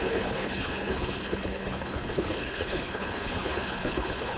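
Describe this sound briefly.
An EP20 electric locomotive's passenger train passing at speed.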